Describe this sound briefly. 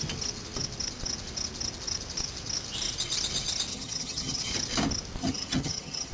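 Metal clicks, clinks and knocks from a minivan's rear wheel hub and bearing parts being handled and fitted by hand.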